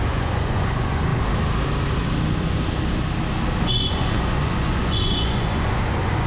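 Motorcycle riding in city traffic: steady engine and road noise, with two short high beeps a little over a second apart midway through.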